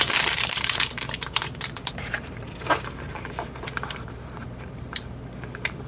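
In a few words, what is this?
plastic packaging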